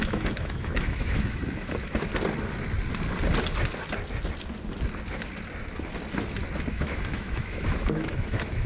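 Full-suspension mountain bike (Giant Trance X 29) riding down a dirt trail: tyre noise on dirt and rocks, with the chain and frame rattling in many sharp clicks and knocks over a low rumble.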